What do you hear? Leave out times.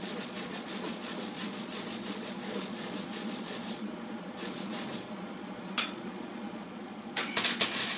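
Hobart Handler 140 MIG welder running flux-core wire.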